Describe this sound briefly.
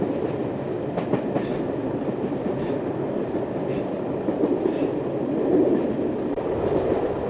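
A train hauled by a pair of English Electric Class 20 diesel locomotives running, heard from an open carriage window: a steady dense rumble with wheels clicking over the rail joints.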